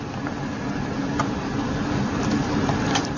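Computer keyboard keys clicking as a word is typed, with a run of quick clicks in the second half, over a steady low hum.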